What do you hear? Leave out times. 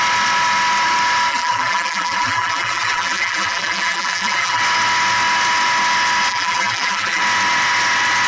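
An 18.5 kW Tesla-type five-disc sand pump running steadily under test, with a continuous high whine, as its discharge jet pours into a steel drum.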